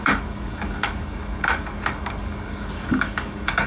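A cat's claws catching on a patio door's window screen as she climbs: a string of irregular sharp clicks, the loudest about a quarter second in.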